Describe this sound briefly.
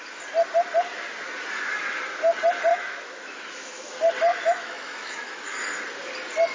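Nature-sound background track of bird calls.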